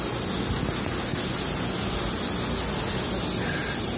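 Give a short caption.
Steady rushing hiss of grain pouring through the elevator's chute and delivery pipe into sacks.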